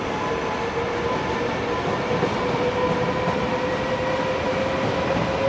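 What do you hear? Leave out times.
NS VIRM double-deck electric intercity train pulling away, its traction motors giving a whine that climbs slowly in pitch as it gathers speed, over the rumble of its wheels on the rails.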